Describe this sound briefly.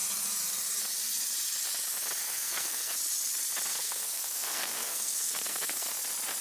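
A steam cleaner's lance blasting a jet of steam: a steady, powerful hiss as the high-pressure steam breaks up grease on an engine.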